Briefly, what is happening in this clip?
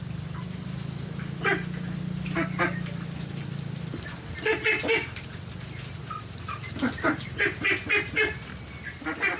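Domestic waterfowl calling in quick runs of short honks, several runs with pauses between them.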